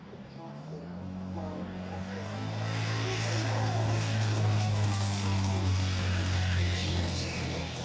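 Supermarine Spitfire's Rolls-Royce Merlin V12 engine and propeller passing low on landing approach with the undercarriage down. The engine note builds, is loudest in the middle, and fades near the end.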